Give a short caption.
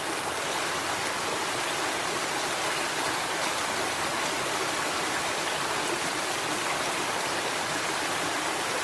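Woodland creek in spate, its water rushing steadily.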